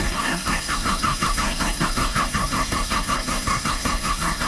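Jeep Comanche engine cranking on the starter motor in a fast, even rhythm that cuts off abruptly, without catching. The fuel pump is unplugged and wired to a test light to check that the pump gets power during cranking. A steady hum and a single thump come just before the cranking begins.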